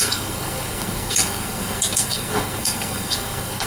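A few faint, sharp clicks of a computer mouse and keyboard, about six of them spaced irregularly, over quiet room tone.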